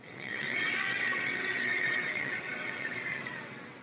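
Keg-A-Droid robot base's electric drive motors whining steadily as the robot turns in place. The whine fades out after about three seconds.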